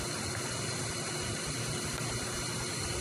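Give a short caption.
Steady background hum and hiss with a few faint clicks.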